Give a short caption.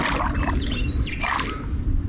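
Kayak paddle strokes.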